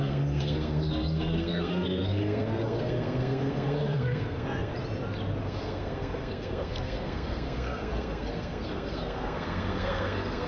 Pl. Saint-Georges, Toulouse, France - Saint-Georges
street, square, bar, birds, city noise .
Captation : ZOOMH6
France métropolitaine, France, 11 June, ~18:00